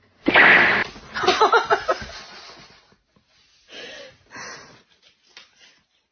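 A woman gasps sharply, then gives a short burst of breathy, pulsing laughter, followed near the end by a couple of soft breathy exhalations.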